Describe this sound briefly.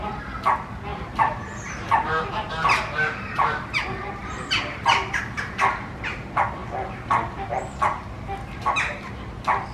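A flock of American flamingos honking.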